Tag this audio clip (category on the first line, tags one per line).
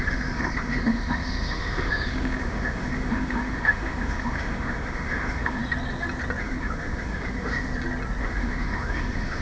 Soundscapes > Nature
modified-soundscape
nature
raspberry-pi
weather-data